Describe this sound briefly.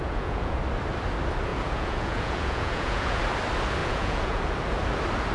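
Steady rushing noise with a heavy low rumble.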